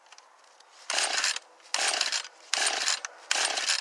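Recoil starter of a cold Husqvarna 445 two-stroke chainsaw pulled four times in quick succession, each pull a short rasping whirr of the rope and the engine turning over without catching. It is a cold start at about minus 20 °C.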